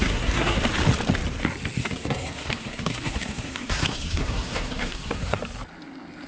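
Mountain bike clattering over rough ground, picked up by an action camera: irregular sharp clicks and knocks over a low wind rumble. The sound changes about three and a half seconds in and turns quieter near the end.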